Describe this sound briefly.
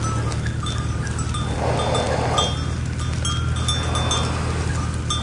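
Small livestock bells on a flock of goats and sheep clinking on and off as the animals move and graze, over a low steady hum.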